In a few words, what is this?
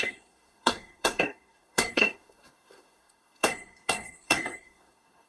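hammer on anvil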